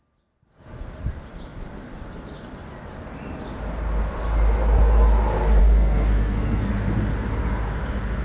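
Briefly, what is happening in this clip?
A train passing the railway crossing.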